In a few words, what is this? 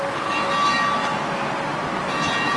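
bell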